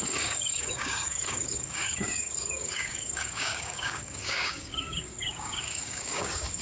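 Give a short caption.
Insects trilling steadily at a high pitch, with scattered bird chirps.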